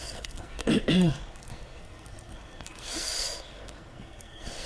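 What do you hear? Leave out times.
Close-up crunching and chewing of fried papad.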